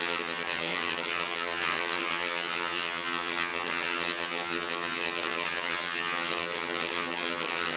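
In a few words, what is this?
river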